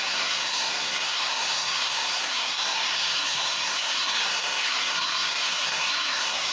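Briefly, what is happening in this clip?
Steady hiss of compressed shop air flowing through a rod-bearing clearance tester fitted to an engine cylinder, with three brief clicks spread through it.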